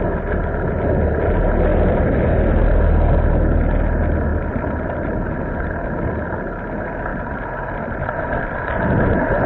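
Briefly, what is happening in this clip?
Road and wind noise picked up by a camera on a moving folding bike, with motor-vehicle rumble from traffic.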